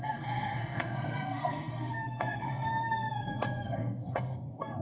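A rooster crowing one long drawn-out crow of about four seconds. Over it, a kitchen knife knocks four times on a wooden cutting board as sweet pickles are sliced; the knocks are the loudest sounds.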